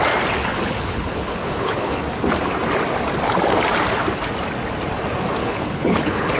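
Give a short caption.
A single sculling boat being rowed.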